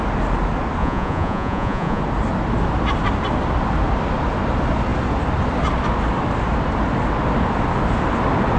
As droplets of rain began falling from the sky, I was across the street watching as people (tourists or locals) were enjoying a cold beverage outdoors at a local pub. This time was different, the servers were extra careful nearing customers, the distance between people seemed irregular, and there were moments of nervousness when people stepped too close to one another. Yet, in spirit, it seemed like everyone was trying to return to a normal routine. It was also my first time hearing the Albert Memorial Clock bells ring, right at the moment when the rain intensified.
County Antrim, Northern Ireland, United Kingdom, 4 July 2020